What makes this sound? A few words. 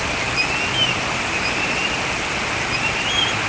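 eaglet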